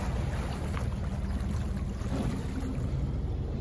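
Arvor fishing boat's Mercruiser diesel engine running steadily as the boat manoeuvres away from its berth, with propeller wash churning the water.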